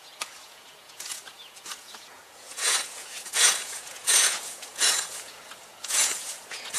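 Garden hoe chopping and scraping through weedy soil: about six strokes in a steady rhythm, one roughly every three-quarters of a second, starting about two and a half seconds in, with only faint light ticks before that.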